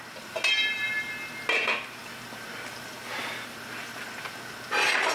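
Metal pot lid clanked onto a pot about half a second in, ringing briefly, then more clinks of cookware a second later and a louder clatter near the end.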